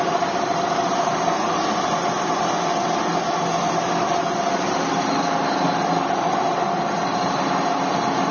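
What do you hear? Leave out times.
Vertical ring die pellet mill running steadily while producing pellets, a constant mechanical hum with a strong steady tone.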